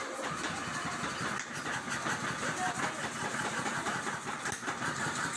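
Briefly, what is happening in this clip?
Self-contained pneumatic power hammer running, its ram striking a steel bar on the die in a rapid, steady train of blows.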